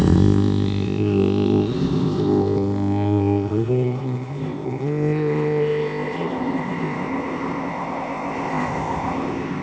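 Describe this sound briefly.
Mercedes-Benz C200 W204 engine through an aftermarket full-system valved stainless exhaust.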